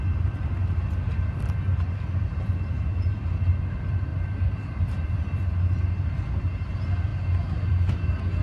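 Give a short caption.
Double-stack container freight train rolling past: a steady low rumble of the cars on the rails, with a few faint clicks.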